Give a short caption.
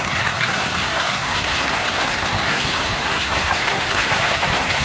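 Row of arcing fountain jets splashing steadily into a swimming pool.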